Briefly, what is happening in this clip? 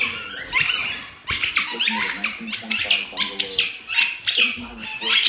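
Kong Squeeze squeaky rubber dog ball squeaking over and over as a dog chews it: rapid runs of short, high squeaks that go on without a break.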